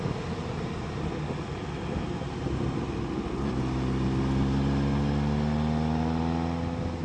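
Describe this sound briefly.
Motorcycle engine pulling at road speed over a steady rush of wind and road noise.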